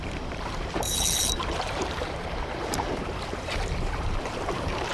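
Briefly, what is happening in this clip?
Wind buffeting the microphone over sea water washing against a breakwater: a steady rushing noise with low gusty thumps.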